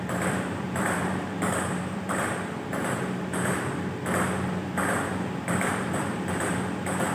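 Table tennis ball being hit back and forth in a steady rally, a sharp click about every two-thirds of a second, over a steady low hum.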